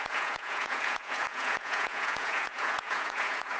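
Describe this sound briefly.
An audience applauding steadily in a large hall.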